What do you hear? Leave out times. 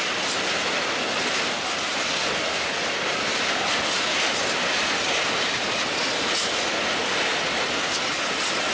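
A long freight train of hopper wagons rolling past close by, steel wheels clattering over the rail joints in a dense, continuous rhythm.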